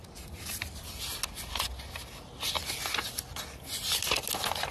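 Pages of a picture book being handled and turned, with crackly paper rustles and clicks that grow busier about four seconds in, over a steady low rumble.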